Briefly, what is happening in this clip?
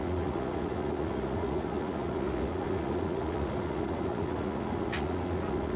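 Hoover Link X Care HLX C10DRGR condenser tumble dryer running steadily mid-cycle, a constant hum with a few sharp clicks scattered through.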